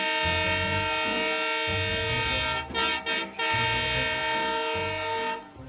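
Horn of an approaching diesel locomotive sounding a long blast, broken by a few short toots about two and a half seconds in, then held again until it stops about a second before the end, leaving a fainter rumble of the train.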